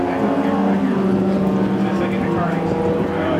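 Race car engine idling steadily, heard from inside the cockpit.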